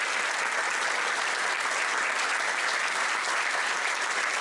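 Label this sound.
applause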